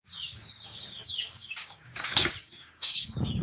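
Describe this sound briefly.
Chickens squabbling: repeated short, high chirps that fall in pitch, mixed with bursts of wing flapping and scuffling.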